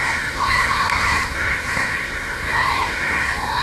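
Birds calling in a loose chorus: short, arched, harsh calls overlapping several times a second. A single faint click comes about a second in.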